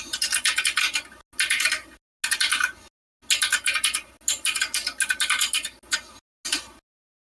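Fast typing on a computer keyboard: several bursts of rapid key clicks with short breaks between them, stopping about six and a half seconds in.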